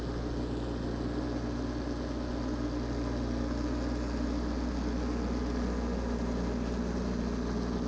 Sound effects > Vehicles
2025 06 28 Albi Pause guitare - Telescopic forklift carrying barriers - follow MKE600 vs NT5
Subject : Walking behind a telescopic fork life carrying barriers. Date YMD : 2025 June 28 Location : Albi Pratesgraussales 81000 Tarn Occitanie France. Hardware : Tascam FR-AV2 MKE600 on left channel, Rode NT5 on right channel. Weather : Sunny and very hot (38°c during the day) 40% humidity, little to no wind.
Outdoor, Tascam, France, june, forklift, motor, NT5, shotgun-mic, Occitanie, handler, barriers, 81000, Tarn, hypercadrioid, construction, MKE600, telescopic, FR-AV2, Rode, Sennheiser, pause-guitare, Albi, telescopic-handler, 2025